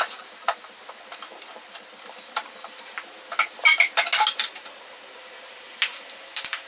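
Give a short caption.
Metal hand tools scraping and prying along the edge of a resin-coated tabletop, in scattered sharp clicks and short bursts of scraping.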